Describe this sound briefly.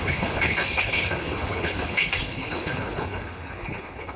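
Diesel freight locomotive approaching a grade crossing, its rumble growing.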